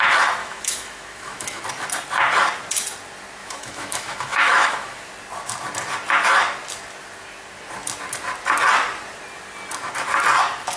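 Kitchen knife slicing a cucumber on a wooden cutting board, in short runs of quick cuts about every two seconds.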